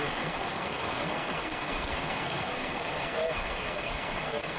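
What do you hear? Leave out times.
Shallow rocky creek flowing, a steady rush of water, with faint voices in the distance at times.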